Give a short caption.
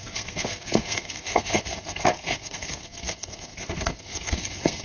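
A hand squeezing and kneading crumbly shortcrust pastry dough in a plastic bowl: a dense crackle of small clicks, with a few sharper knocks.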